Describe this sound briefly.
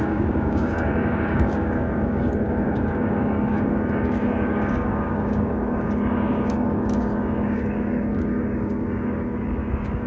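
Speedboat's outboard motor running at speed: a steady engine drone that slowly fades as the boat draws away.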